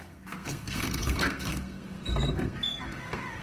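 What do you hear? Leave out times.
A door's knob latch clicks and the door is opened.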